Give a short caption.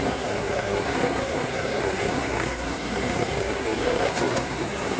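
ATV engine running steadily at low speed, heard from on board the machine, its pitch rising and falling gently with the throttle.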